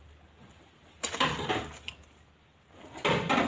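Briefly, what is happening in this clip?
Oil palm fruit bunches being heaved on spiked poles up onto a loaded truck, with a series of irregular knocks and clatters, about half a dozen.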